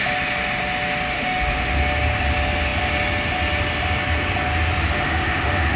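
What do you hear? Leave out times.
Steady jet whine from a Boeing 737-800 being pushed back on the apron.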